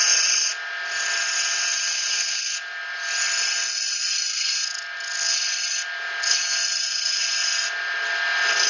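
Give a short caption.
Wood lathe running with a steady motor whine while a hand-held chisel scrapes across the face of a spinning wooden disc, a dry cutting hiss.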